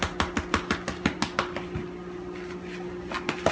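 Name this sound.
patting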